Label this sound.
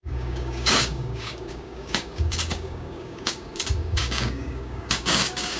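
angle grinder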